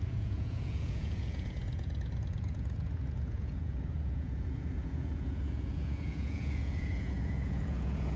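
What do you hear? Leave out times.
A loud, steady procession of large touring motorcycles passing close by at low speed, one engine after another.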